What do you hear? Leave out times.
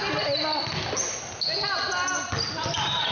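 Basketball bouncing on a hardwood gym floor during live play, with players' voices and calls echoing in a large hall and short high squeaks now and then.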